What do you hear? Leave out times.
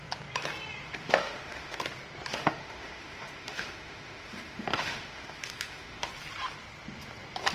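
Shredded cucumber, tomato and cabbage salad being tossed by hand and a metal spoon in a plastic bowl.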